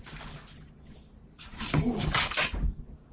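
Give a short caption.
A dog snatching and eating a pizza.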